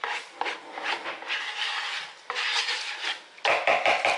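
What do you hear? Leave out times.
Metal spoon scraping half-frozen whipped topping out of its plastic tub into a mixing bowl.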